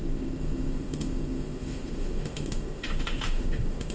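Keys typed on a computer keyboard in a few short bursts, the densest near the end, over a steady low hum.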